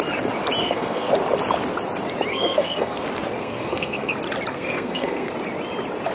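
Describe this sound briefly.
Kayak paddle splashing through choppy water.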